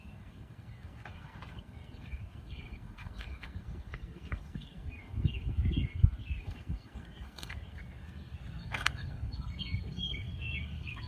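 Small birds chirping again and again over a steady low rumble, with a dull thump about five and a half seconds in and a couple of sharp clicks a little later.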